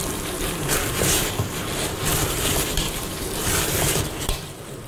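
Rice sizzling in a pan with vegetables and grated tomato as it is stirred, in surges of hiss, with one sharp knock of the utensil near the end.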